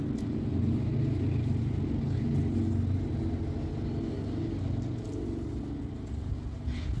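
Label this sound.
vehicle engine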